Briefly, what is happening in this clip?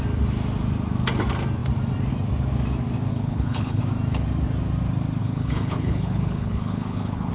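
Steady low rumble like a motor vehicle's engine running nearby, with a few faint clicks and scrapes of charcoal briquettes being moved with metal tongs.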